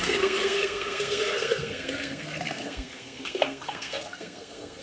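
Water poured from a plastic dipper into a plastic jug for about two seconds, then a few light knocks of the dipper.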